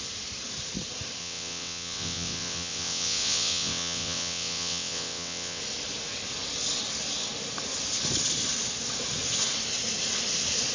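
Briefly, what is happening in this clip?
Peppercorn A1 Pacific steam locomotive 60163 Tornado approaching, its steam hiss growing steadily louder as it draws near, with a few brief low thumps.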